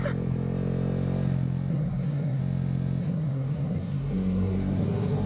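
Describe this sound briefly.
Honda Grom's 125 cc single-cylinder engine running steadily through a loud aftermarket exhaust with its baffle removed, heard from the bike while riding.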